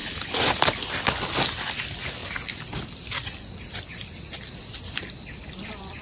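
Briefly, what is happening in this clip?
Steady high-pitched insect drone with faint rustling and scattered sharp snaps.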